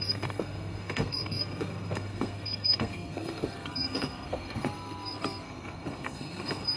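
Genesis massage chair's electric recline motor running with a steady hum as the seat tilts back, mixed with scattered clicks and knocks from the chair's massage mechanism.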